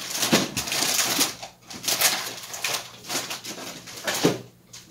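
Someone rummaging through stored parts and boxes while searching for an item: irregular rustling and scraping, with a quieter gap near the end.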